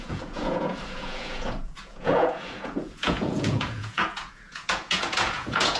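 Irregular knocks, clicks and rustling as hands fit hoses to a canister filter inside an aquarium cabinet.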